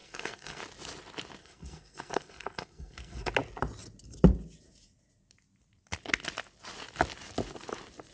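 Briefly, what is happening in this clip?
Reformed blocks of magnesia gym chalk crushed and crumbled in squeezing palms. Repeated bursts of dry crunching and crackling with sharp little snaps, in separate squeezes with short pauses between them.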